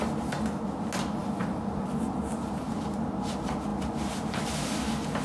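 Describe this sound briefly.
Rustling of clothing as knit leg warmers are pulled on over tights, with a scatter of small sharp clicks and taps.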